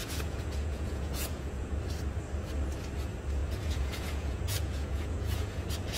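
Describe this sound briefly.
Cloth rubbing and rustling as gloved hands wipe down a knife blade and its handle, with scattered light clicks and taps, over a low steady hum.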